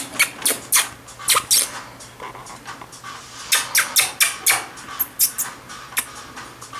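Pet rat at the wire bars of its cage, making an irregular run of sharp clicks and scratches, loudest in a quick cluster about three and a half seconds in.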